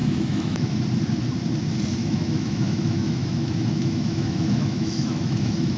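Steady low rumble of engine and airflow noise inside an airliner cabin, heard at a window seat while the plane descends toward landing.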